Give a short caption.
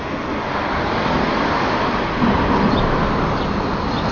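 Road traffic.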